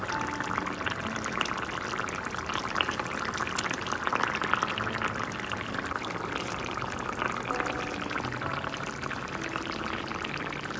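Chicken curry gravy simmering in a kadai: a steady, fine crackle of bubbling sauce, with cream just added.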